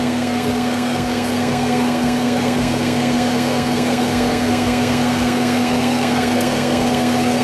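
Induction cooktop running: its cooling fan gives a steady whirring hum with a constant low tone.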